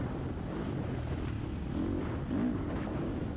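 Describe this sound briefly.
Four-stroke single-cylinder dirt bike engine under way.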